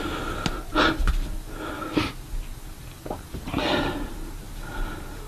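A person breathing close to the microphone, several audible breaths about a second or two apart.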